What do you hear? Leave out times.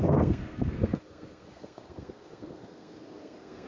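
Gusty wind on the microphone, coming and going in irregular bursts.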